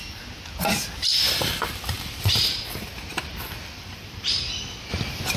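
Knocks and scraping on a wooden stingless-bee hive box as it is worked open: a sharp knock about a second in, a few short scrapes and clicks, then a cluster of loud sharp cracks near the end.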